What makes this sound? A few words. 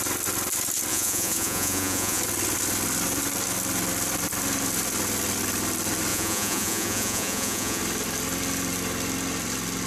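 lawn mower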